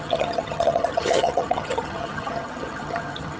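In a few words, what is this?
liquid pouring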